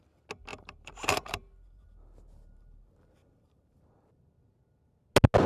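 A quick run of clicks and clatter about a second in, then a single shot from a .338 Lapua Magnum Ruger Precision Rifle with a muzzle brake about five and a half seconds in, echoing as it dies away.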